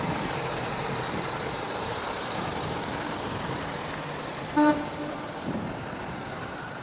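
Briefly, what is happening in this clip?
Steady outdoor noise.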